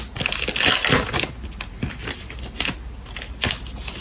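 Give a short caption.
Foil trading-card pack wrappers crinkling and tearing open, with scattered clicks and rustles of cards being handled.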